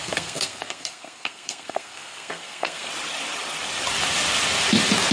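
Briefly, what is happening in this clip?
Water spinach stir-frying in a metal pot: a steady sizzle, with the metal spatula clicking and scraping against the pot as the greens are tossed.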